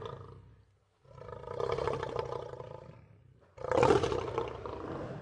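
Lion roaring: a recorded clip of long roars, one trailing off about half a second in, a second rising and fading in the middle, and the loudest starting about three and a half seconds in.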